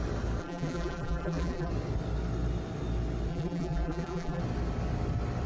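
Trane heat pump outdoor unit running steadily, its compressor and condenser fan giving a continuous low hum while the trim charge of refrigerant is added.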